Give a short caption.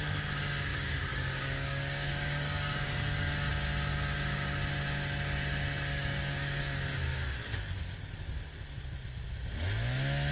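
Snowmobile engine running at a steady cruising speed.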